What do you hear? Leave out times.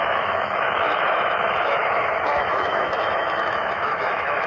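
Steady hiss of radio static from a radio receiver's small speaker, cut off above the treble.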